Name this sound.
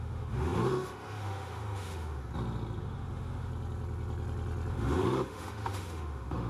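car engine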